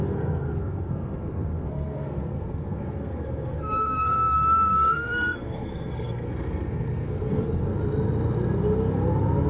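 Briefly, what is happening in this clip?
An MCI D4000 coach's Detroit Diesel Series 60 engine and Allison B500 automatic transmission heard from on board, pulling under load.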